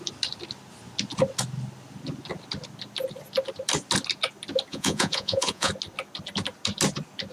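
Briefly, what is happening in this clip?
Computer keyboard typing: a run of irregular keystrokes as a short sentence is typed.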